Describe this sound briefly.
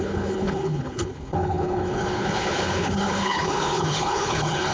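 Benchtop bandsaw cutting a curve in a piece of laminate flooring: the blade rasps through the board over the steady hum of the motor.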